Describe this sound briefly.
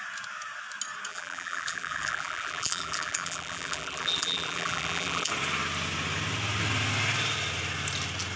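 Metal parts of a scooter's belt-drive pulley and clutch clink and knock as they are handled, over a steady chatter of birds calling.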